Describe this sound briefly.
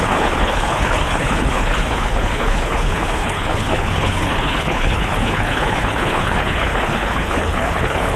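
City street traffic.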